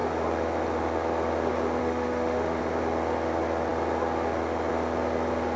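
Cessna 172's piston engine and propeller running at takeoff power, heard from inside the cockpit as a steady, unchanging drone through the takeoff roll and lift-off.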